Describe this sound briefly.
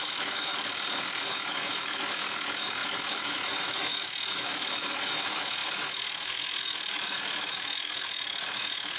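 Comacchio MC 12 drill rig drilling a self-drilling hollow bar anchor, a steady mechanical drilling noise.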